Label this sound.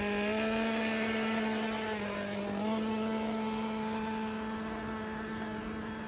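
nitro RC engine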